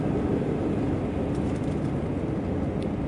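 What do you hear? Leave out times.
Cabin noise of an Airbus A319-112 on its takeoff run and initial climb: its CFM56 turbofan engines run steadily at takeoff power over the rumble of the airframe.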